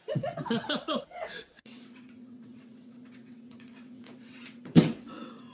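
Excited voices for about a second and a half, then a steady low hum with a single sharp knock about five seconds in.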